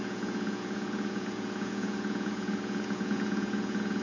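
Small hand-built reed-switch pulse motor with a magnet rotor running: a steady hum with a fast, even pulsing, growing slightly louder.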